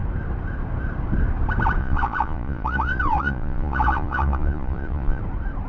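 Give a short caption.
An emergency siren yelping in quick up-and-down sweeps.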